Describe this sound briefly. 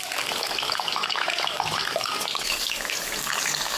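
Pointed gourds (potol) frying in hot refined oil in a large steel karahi.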